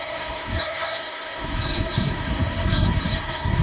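DJI Mini 2 quadcopter hovering close by, its propellers giving a steady, many-toned whine. From about one and a half seconds in, a gusty low rumble of wind on the microphone joins it.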